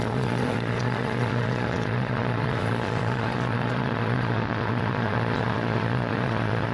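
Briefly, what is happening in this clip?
A steady low machine hum, with an unchanging drone over a constant background rush.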